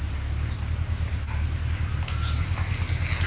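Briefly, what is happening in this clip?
Steady high-pitched drone of a forest insect chorus, holding a few even pitches, over a low steady rumble.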